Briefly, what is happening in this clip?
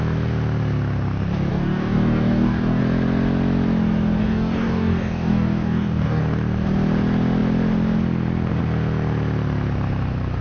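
Motorcycle engine under way, its pitch climbing and dropping back over and over as it pulls and eases off, over steady wind and road noise.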